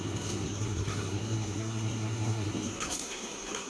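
Kitchen knife cutting through bottle gourd onto a plastic chopping board: a few short sharp taps near the start and a few more about three seconds in. Under them runs a steady low electrical hum that stops about three seconds in.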